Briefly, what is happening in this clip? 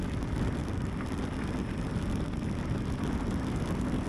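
Mountain bike descending at speed: a steady rush of wind on the microphone mixed with the rumble of the tyres on the trail, heaviest in the low end and without a break.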